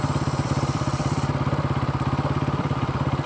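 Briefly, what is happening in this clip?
Bajaj Pulsar NS motorcycle's single-cylinder engine idling steadily.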